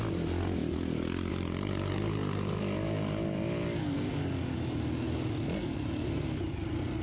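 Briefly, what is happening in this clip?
Enduro dirt bike engine running while riding.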